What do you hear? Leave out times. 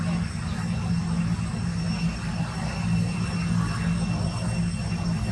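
A steady low hum, like an engine running.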